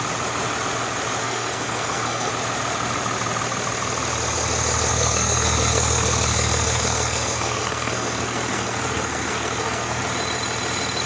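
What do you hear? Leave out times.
1993 Cummins 6BT 5.9L turbo inline-six diesel with an inline P-pump, test-run out of the vehicle and mostly idling steadily.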